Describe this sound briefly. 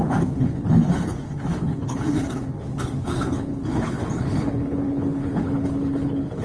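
Diesel engine of a large JCB tracked excavator running under load as it shifts boulders, with rocks knocking and clattering against the bucket and each other, and a low hum that comes and goes.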